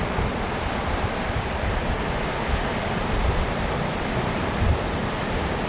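Steady rush of choppy sea water washing around shoreline rocks, with irregular low rumbles of wind on the microphone.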